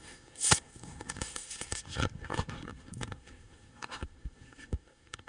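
Orange slime being squished and pressed with a toy doll, giving irregular sticky clicks and crackles, the sharpest one less than a second in.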